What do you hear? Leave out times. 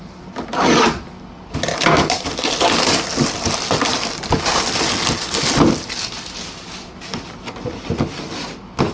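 Clear plastic shrink wrap crinkling and tearing as it is stripped off a cardboard box.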